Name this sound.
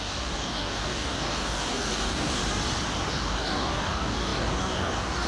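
traffic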